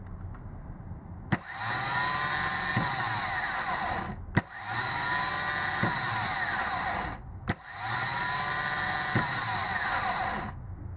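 A Bosch 110-series starter motor run three times on a bench. Each time a sharp solenoid click throws the pinion out and the motor spins for about three seconds with a high whirring whine. It spins freely and works properly after its new brushbox and bushing.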